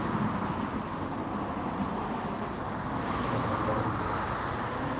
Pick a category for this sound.
Sound effects > Vehicles